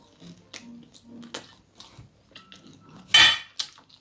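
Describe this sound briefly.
A person eating fried fish and rice with her hands: chewing and crunching, with scattered small clicks and a few sharp cracks.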